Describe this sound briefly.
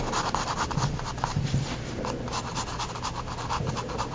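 Soft 9B graphite pencil scratching on sketchbook paper.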